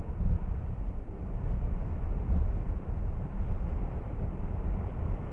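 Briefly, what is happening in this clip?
Gusty wind buffeting the microphone in an open field under a tornadic storm, a steady low rumble that rises and falls.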